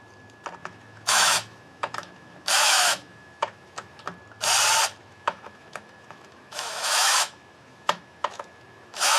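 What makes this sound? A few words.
cordless drill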